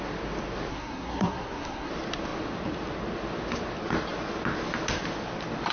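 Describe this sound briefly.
Plastic casing of a DJI Phantom 4 flight battery being handled.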